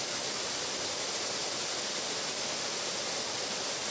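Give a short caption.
Small waterfall pouring over a stone ledge into a pool: a steady, even rush of falling water that never changes.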